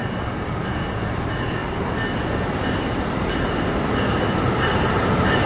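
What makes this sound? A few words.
passenger train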